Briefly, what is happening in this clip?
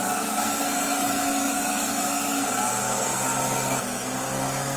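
EMCO Unimat SL lathe running steadily on its small 90-watt motor and belt-and-pulley drive while facing a brass workpiece, a steady hum whose pitch steps up and down a few times.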